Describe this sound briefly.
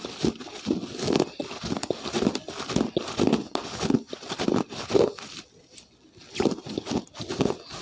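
Close-miked chewing, right at the mouth: a quick run of wet mouth clicks and crunching.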